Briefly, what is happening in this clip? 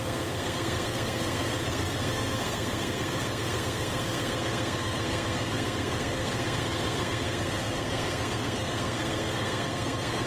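Steady drone of a ship's engine-room machinery running.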